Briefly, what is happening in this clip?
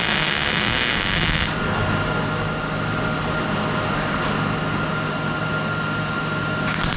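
MIG welder laying short stitch welds on steel sheet-metal roof seams.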